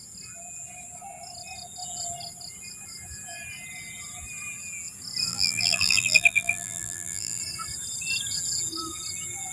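Field ambience of crickets and other insects: a steady high trilling with repeated pulsing calls over it, and scattered bird chirps. A louder run of rapid chirps comes about five and a half seconds in.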